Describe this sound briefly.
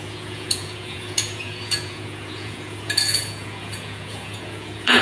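Light clinks and knocks of a glass and kitchenware against a clay cooking pot, as sesame oil is poured in. A few scattered taps come first.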